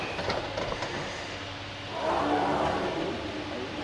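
Gym background noise with a few faint clicks about half a second in, then a brief voice-like sound a little after the middle.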